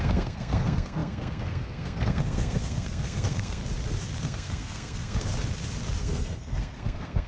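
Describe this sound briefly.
Heavy wind and rain hitting a backpacking tent, heard from inside.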